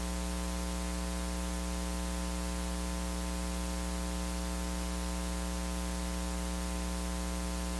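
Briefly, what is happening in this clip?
Steady electrical hum with a buzzy edge, over constant hiss. It never changes, and no voices or stage sounds come through.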